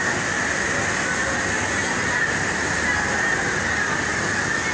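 Steady, unbroken din of a garment factory sewing floor, with many industrial sewing machines running at once as a constant mechanical hiss and hum.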